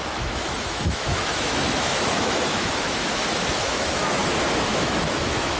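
Small waves breaking and washing up a sandy beach: a steady rush of surf, with a brief low thump about a second in.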